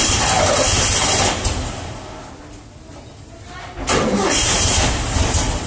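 Volkswagen Beetle's air-cooled flat-four being cranked on the starter twice, each try lasting about two seconds and fading out without the engine settling into a run. It is a hard start on a car that has stood unused for a long time.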